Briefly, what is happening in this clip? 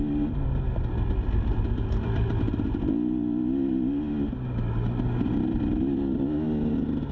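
KTM EXC 300 two-stroke single-cylinder dirt bike engine under load while ridden, its pitch rising and falling over and over as the throttle is opened and closed.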